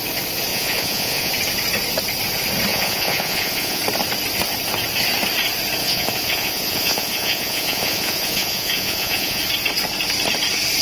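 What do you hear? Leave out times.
SSKP cashew peeling machine running: a loud, steady hiss of compressed air over the machine's hum.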